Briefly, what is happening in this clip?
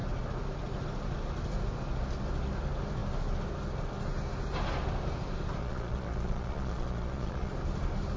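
Steady heavy rumble of a train running past a railway level crossing.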